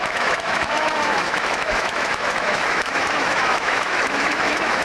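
Large crowd applauding steadily, a dense patter of many hands clapping without a break, with a few faint voices calling out near the start.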